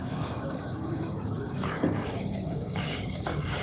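Crickets chirping in a steady high drone, with a few soft scrapes in the second half from a spoon turning cooked biryani rice in a metal pot.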